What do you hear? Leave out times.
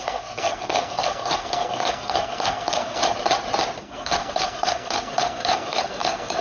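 Chef's knife slicing a spring onion into thin rounds on a plastic cutting board.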